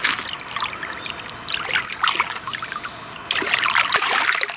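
Lake water splashing and trickling in the shallows as a carp is released from the hands, the splashing loudest about three and a half to four and a half seconds in.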